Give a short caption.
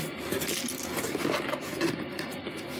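Loose costume jewelry clicking and clinking as pieces of metal and glass are dropped and shifted onto a pile, a scattered run of small light clicks at uneven intervals.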